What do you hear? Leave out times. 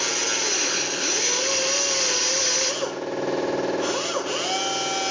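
A handheld cut-off wheel grinding through a steel exhaust pipe, its whine sagging and wavering in pitch as the wheel bites into the metal.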